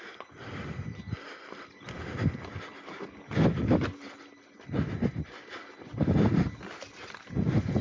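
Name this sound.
breathing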